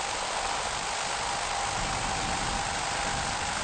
under the high voltage lines, Utena, Lithuania
snow is falling on the crackling high voltage lines...tractor passing by my recorder...